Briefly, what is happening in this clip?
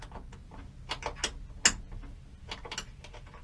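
A wrench undoing a battery terminal clamp: irregular metallic clicks and taps, some bunched into short quick runs, as the terminal is taken apart.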